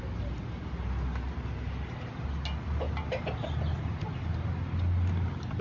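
Kitchen knife cutting and cracking through raw lobster shell, with short sharp clicks, the sharpest near the end. A chicken calls a few times around the middle, over a steady low rumble of wind on the microphone.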